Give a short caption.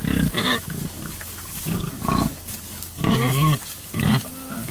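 Pigs grunting in a string of short, separate calls, about seven of them, with brief pauses between.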